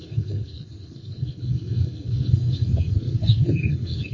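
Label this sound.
bird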